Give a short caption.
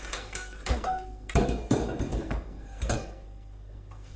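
Boiled salad potatoes being drained: hot water pours from a stainless steel pot into a colander in a steel sink with a rushing splash.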